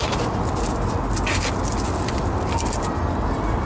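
A trowel scooping and scraping gritty potting mix in a plastic tub, with a few light clicks and scrapes, the sharpest just after the start. A steady low hum runs underneath.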